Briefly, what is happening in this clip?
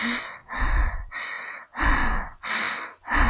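A girl sobbing into her hands.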